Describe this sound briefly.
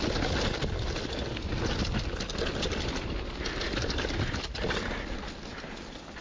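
Downhill mountain bike running down a loose dirt trail: tyres crunching over the ground and wind buffeting the microphone with a deep rumble, broken by scattered knocks from bumps.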